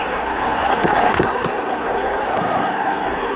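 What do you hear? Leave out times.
Go-kart engine heard onboard, its pitch climbing on the straights and dropping off into the corners, lap after lap, over a hiss of wind and rushing air.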